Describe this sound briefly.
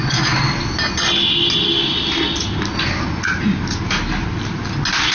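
Steel serving spoon clinking and scraping against ceramic serving bowls and plates as curry is ladled out: scattered sharp clinks, a few of them ringing briefly.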